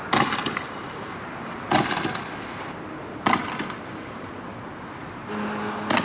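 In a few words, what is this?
fireworks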